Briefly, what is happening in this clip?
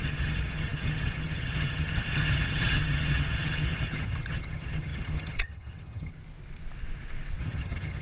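Mountain bike riding fast down a dirt forest trail: a continuous rumble of wind on the camera microphone and the bike rattling over rough ground, with a few sharp knocks as it hits bumps.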